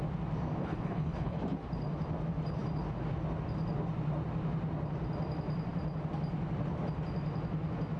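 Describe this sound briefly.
Interior of a moving NJ Transit commuter train car riding at speed.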